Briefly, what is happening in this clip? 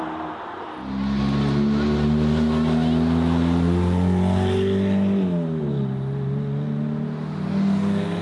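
Several Ferrari mid-engined V8 sports cars, among them a 360 and F430s, accelerating hard one after another. Each engine note climbs steeply and drops back at every upshift before climbing again.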